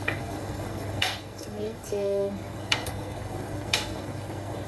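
A spoon or spatula knocking and scraping against a cooking pan, four or five separate clinks, as chopped tomato is stirred into simmering chicken adobo, with a low frying sizzle underneath.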